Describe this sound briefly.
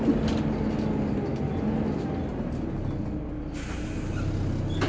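Volvo B7TL double-decker bus heard from inside on the move: an engine rumble under a steady vacuum-cleaner-like whine from its engine cooling fan.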